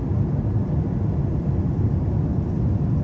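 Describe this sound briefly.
Steady low rumble of cabin noise inside a Boeing 787-9 airliner descending on approach, from airflow and engines.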